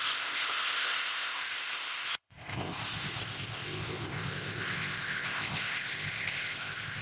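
Marinated gobindobhog rice sizzling as it fries in hot oil and ghee in a wok, turned over with a metal spatula. The steady sizzle breaks off abruptly for a moment about two seconds in, then carries on.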